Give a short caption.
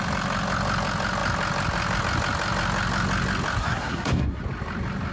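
Ford 6.0L Powerstroke turbo diesel V8 idling steadily, heard under the open hood.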